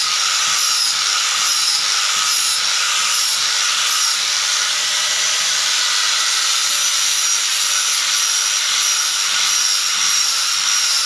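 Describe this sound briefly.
Electric angle grinder running steadily with an abrasive disc pressed onto a round hardwood slab, grinding the wood surface smooth. It makes a high motor whine that wavers slightly in pitch over the rasp of the disc on the wood.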